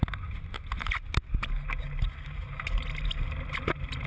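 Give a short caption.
Bicycle wheels ploughing through muddy floodwater covering a road.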